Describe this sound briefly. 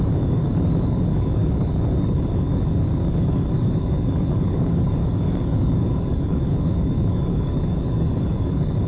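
Cabin noise aboard a Boeing 777-200ER on its take-off roll: its twin Pratt & Whitney PW4090 engines at take-off thrust with the rumble of the runway, a loud steady rush.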